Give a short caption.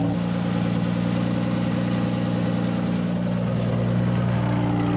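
BMW E30 engine idling steadily, heard at the twin exhaust tips. It is running again after a no-start was fixed with a new fuel pump, spark plugs, distributor cap and rotor.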